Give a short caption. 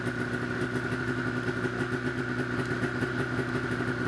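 Arctic Cat 600 EFI two-stroke twin snowmobile engine, exhausting through a stock Polaris 800 muffler, running at a steady idle just after being pull-started.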